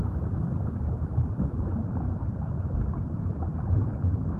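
Steady low rushing underwater ambience, a rumbling water noise with no distinct events.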